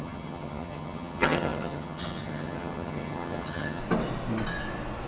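Kitchen handling sounds from a glass mixing bowl as kombu and a silicone spatula are worked in it: one sharp clink about one and a half seconds in, then a couple of lighter knocks near the end, over a steady low hum.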